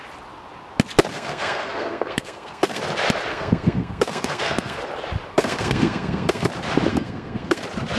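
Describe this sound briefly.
Zeus Fireworks Cosmic Rain barrage cake firing.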